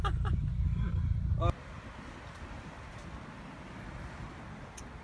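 Low road and engine drone inside a moving car's cabin, with faint voice or laughter over it. It cuts off abruptly about one and a half seconds in and gives way to quieter, steady outdoor noise.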